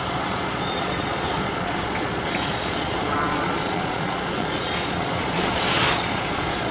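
Crickets trilling, a steady high-pitched chirr that breaks off for about a second midway and then resumes, over a fainter, higher steady trill. A brief soft rustle comes near the end.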